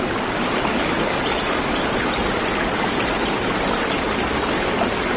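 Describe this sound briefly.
Steady rushing noise.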